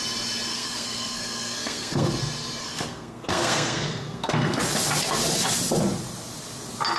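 Impact-test rig that fires a 330-gram weight at a helmet shell at 180 km/h: a steady hiss of air, then a thud, then a sharp loud blast about three seconds in as the weight is fired into the shell. Knocks and rattles follow as the rig's hinged clear guard is handled.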